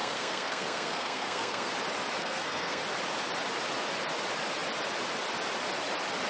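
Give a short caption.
Waterfall: water rushing steadily down a rocky cascade.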